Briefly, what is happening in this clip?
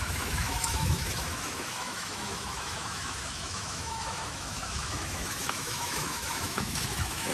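Small artificial waterfall pouring from a spout into an ornamental pond, a steady splashing trickle.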